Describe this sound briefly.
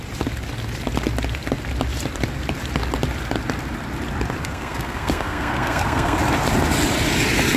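Heavy rain falling steadily.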